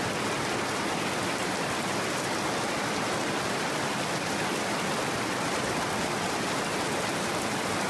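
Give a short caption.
Heavy rain falling steadily, an even hiss that holds at the same strength throughout.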